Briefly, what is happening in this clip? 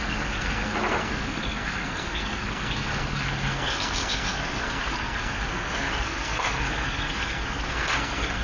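Aviary ambience: a steady rush of water with a few faint, short bird chirps.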